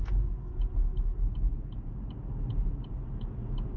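Road and tyre rumble inside a moving car's cabin, with a click shortly after the start and then a turn signal ticking evenly, about three ticks a second, as the car prepares to turn into a lot.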